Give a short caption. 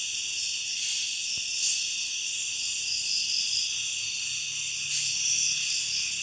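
Steady, dense chorus of night insects and frogs, high-pitched and unbroken.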